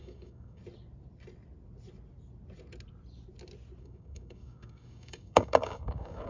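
A socket on a T-handle wrench turning a bolt out of a scooter's final drive gear case, with faint light metal clicks. About five seconds in come a few sharp metallic clanks, then a short rustling as the bolt is pulled free and gear oil starts to drain into a plastic pan.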